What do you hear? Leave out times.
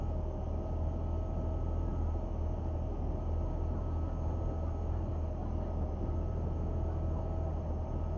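Engine of a Chao Phraya river tourist boat running steadily under way, heard on board.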